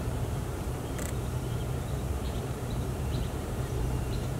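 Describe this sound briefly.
Outdoor ambience: a steady low hum.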